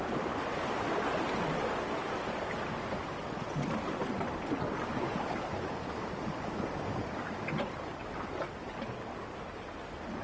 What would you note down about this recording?
sound of the waves, Zoom H2n MS+XY